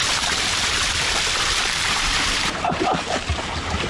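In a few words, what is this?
stream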